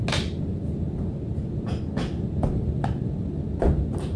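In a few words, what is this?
plastic lid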